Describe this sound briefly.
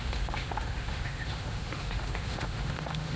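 Several cats eating rice mixed with fish: irregular quick chewing and smacking clicks.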